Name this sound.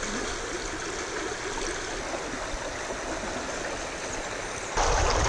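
stream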